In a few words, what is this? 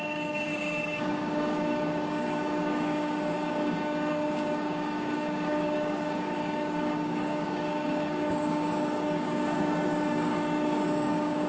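CNC router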